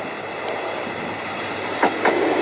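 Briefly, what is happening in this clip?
JR West KiHa 120 diesel railcar approaching and passing close by, its diesel engine and wheels growing steadily louder, with clicks from the rail joints.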